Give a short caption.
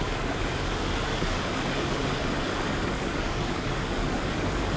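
Toyota Hilux's 2.8-litre four-cylinder diesel engine running as the pickup pushes through a flooded track.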